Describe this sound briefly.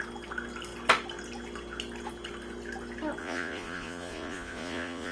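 Battery-powered toy kitchen sink faucet running a thin stream of water into a small steel pot, with the steady hum of its recirculating pump.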